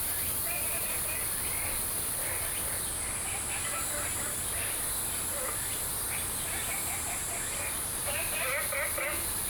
Woody House, 埔里鎮桃米里 - Bird calls and Frogs sound
Frogs sound, Bird calls